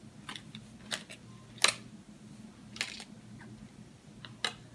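Scattered light clicks and ticks from handling thin paper playing cards and tape, about half a dozen, the sharpest about two seconds in, over a steady low hum.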